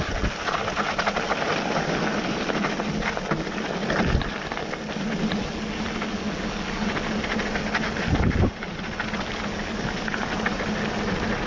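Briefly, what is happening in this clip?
Wind rushing over the microphone and tyres rolling over gravel as a mountain bike descends a dirt road at speed, with a steady low hum under the noise.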